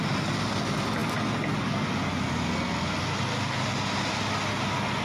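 Wheeled excavator's diesel engine running steadily while it digs and lifts sand.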